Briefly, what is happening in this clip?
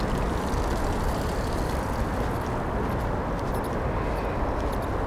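Steady rumble of city traffic.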